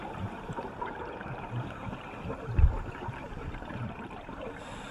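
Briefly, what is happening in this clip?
Underwater ambience picked up by a diver's camera.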